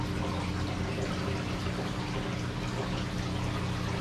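Saltwater reef aquarium running: steady splashing, trickling water over a constant pump hum.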